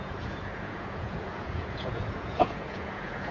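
Steady hiss and background noise of an old 1990s camcorder recording outdoors, with one short sharp sound about two and a half seconds in.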